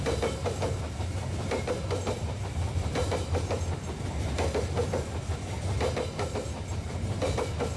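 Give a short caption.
Wagons of a long Babaranjang coal train rolling past, their wheels clacking over the rail joints in a steady repeating rhythm over a continuous low rumble.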